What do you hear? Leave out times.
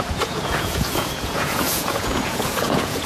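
Soft, irregular footsteps and rustling on grass.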